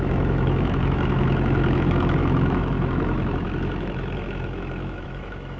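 Tractor engine running steadily as it draws a seed drill, with a low, even hum under it. It fades gradually through the second half.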